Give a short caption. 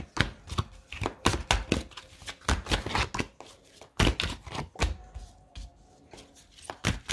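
Tarot cards being shuffled by hand.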